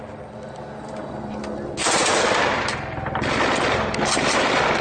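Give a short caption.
Bursts of automatic gunfire.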